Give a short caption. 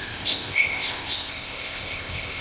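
Field ambience of insects: a steady high-pitched insect tone runs throughout.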